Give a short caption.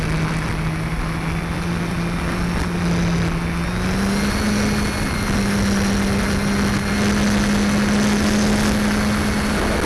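Electric motor and propeller of a Multiplex FunCub RC plane, heard from a camera mounted on the plane over loud wind rush.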